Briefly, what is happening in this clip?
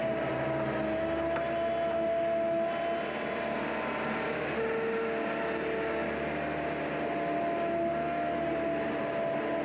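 Engine of a farm loader running steadily under light load, with a steady whine held through it that wavers slightly in pitch now and then.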